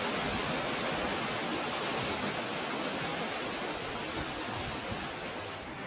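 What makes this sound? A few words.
water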